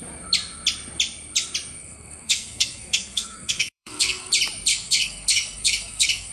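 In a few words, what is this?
animal call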